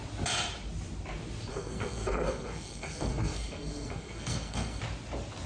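Whiteboard eraser wiping across a whiteboard in short, irregular strokes, the loudest about half a second in.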